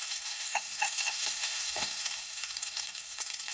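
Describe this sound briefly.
Fried rice sizzling in a stainless steel pot on a portable gas stove.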